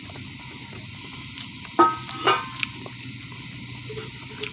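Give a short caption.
Fingers tearing roti against a steel plate.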